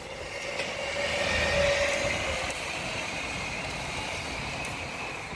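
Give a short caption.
Steady outdoor background rumble.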